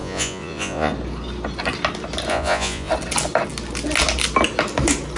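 Scattered sharp clicks and cracks of crab leg and lobster shells being cracked and picked apart by hand, the loudest cluster about four seconds in.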